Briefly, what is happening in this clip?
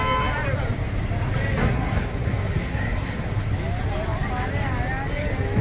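A mobile crane's engine running steadily under a crowd's voices and shouts.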